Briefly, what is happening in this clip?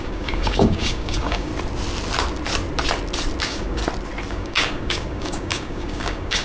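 A tarot deck shuffled by hand.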